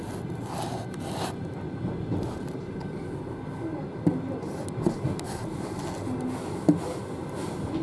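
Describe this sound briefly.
Passenger coach rolling slowly out of a station, heard from inside the rear vestibule: a steady rumble of the wheels on the rails.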